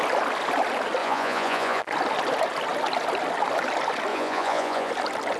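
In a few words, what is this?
boat wake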